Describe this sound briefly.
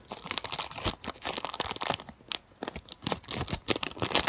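Clear plastic wrapper crinkling and tearing as a phone case is worked out of it, in quick irregular bursts.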